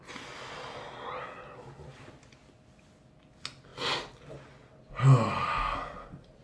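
A man breathing hard through the burn of chewed habanero peppers: a long heavy exhale, a quick sharp breath about four seconds in, then a loud sigh with a low voiced start just after five seconds.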